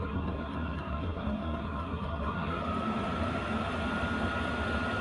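Portable 5 kW diesel air heater running warm on kerosene: a steady hum and blower rush with a thin whine that rises in pitch about halfway through and then holds.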